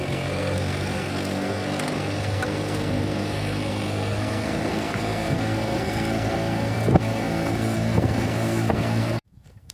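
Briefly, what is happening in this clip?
Small boat's outboard motor running steadily with the boat under way.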